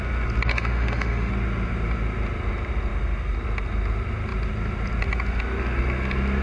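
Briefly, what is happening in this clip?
Motorcycle engine running under load on the move, its pitch rising and falling several times as the rider opens and closes the throttle through a series of bends.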